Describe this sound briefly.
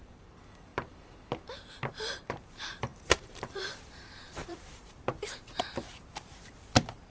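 Scattered knocks and thuds of people moving about in a small room.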